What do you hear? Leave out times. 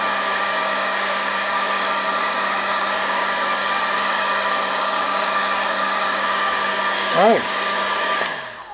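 Paint-stripper heat gun blowing hot air onto heat-shrink tubing, a steady fan whir with a constant hum.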